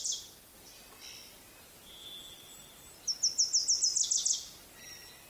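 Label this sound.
bird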